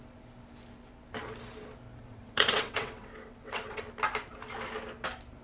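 Pencils being handled at a desk beside an open metal pencil tin: a soft knock, then a sharp clack about two and a half seconds in and several lighter clicks with a short ring, as a graphite pencil is set down and a colored pencil picked up.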